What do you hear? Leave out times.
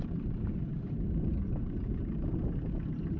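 Small fishing boat's motor running steadily at trolling speed: a constant low rumble.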